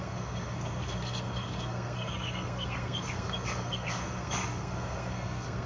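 Eastern kingbird calling: a run of short, high chirps with a quick trill in the middle, fading out about four and a half seconds in, over a steady low hum.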